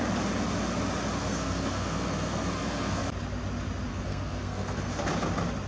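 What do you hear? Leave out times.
Large hydraulic crawler excavators running with steady diesel engine noise, broken by metallic clanks and squeals.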